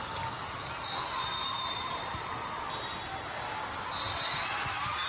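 Sounds of a volleyball rally in a large hall: the ball struck several times, sneakers squeaking on the court, and players calling out over background crowd chatter, swelling louder about five seconds in.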